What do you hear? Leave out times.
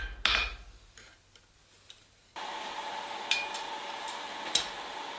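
Hand hammer striking a hot steel bar on an anvil.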